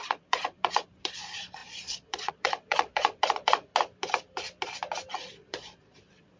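A utensil scraping melted chocolate out of a bowl in quick, repeated strokes, about three to four a second; the scraping stops about five and a half seconds in.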